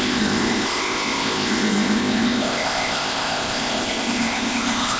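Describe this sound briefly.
Shark upright vacuum cleaner running on carpet.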